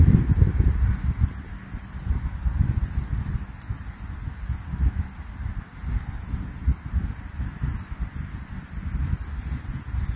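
Insects chirping: a high, even, pulsing trill that stops about ten seconds in, over an uneven low rumble on the microphone.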